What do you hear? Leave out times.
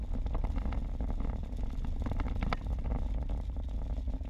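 A car driving at highway speed on a wet road, heard inside the cabin: a steady low rumble of tyres and engine. A few faint ticks come through now and then.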